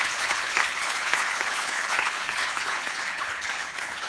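Theatre audience applauding, the clapping dying away near the end.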